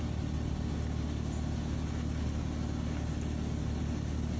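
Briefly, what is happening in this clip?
A steady low machine hum from an unseen motor or engine, with a few faint clicks as a sulcata tortoise bites into wet mash in a steel bowl.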